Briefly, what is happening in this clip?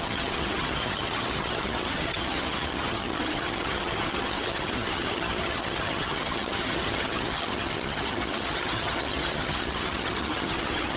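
Small forest stream rushing over rocky cascades: a steady wash of running water.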